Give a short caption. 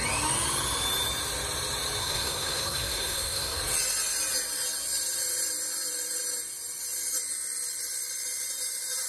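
Makita LC0700F cut-off saw with a carbide-tipped blade switched on, its motor whining up to speed.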